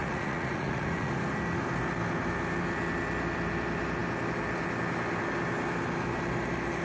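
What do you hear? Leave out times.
Diesel engine of a Mack boom truck running steadily while its crane holds a suspended sign, with a thin steady whine above the engine hum.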